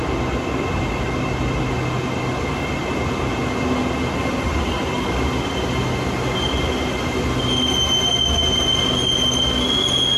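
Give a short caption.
SRT Red Line electric commuter train (Hitachi AT100 multiple unit) running into the station and braking to a stop, its rumble growing louder as it nears.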